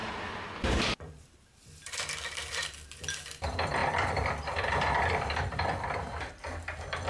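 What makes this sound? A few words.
grain mill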